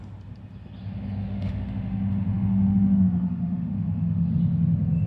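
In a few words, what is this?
vehicle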